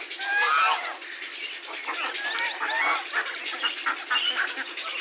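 Domestic ducks and geese calling from a flock, many overlapping short calls, loudest about half a second in.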